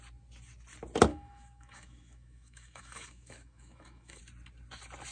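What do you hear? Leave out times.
Handheld corner-rounder punch snapping through paper and card stock, rounding a notebook's corners.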